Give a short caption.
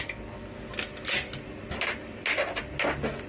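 About ten irregular sharp clicks and taps as a laptop SO-DIMM RAM module is handled and pressed into its slot on the motherboard.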